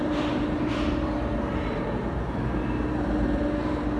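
Steady background hum with a low, even tone running under it, with two faint brief hisses early on.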